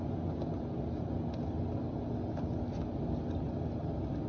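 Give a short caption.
Steady low rumbling hum with a constant tone throughout.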